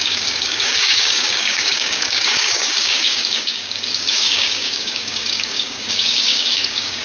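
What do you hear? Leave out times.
Fish pieces frying in hot oil in a metal wok, a loud steady sizzle that swells again several times as more pieces are dropped in.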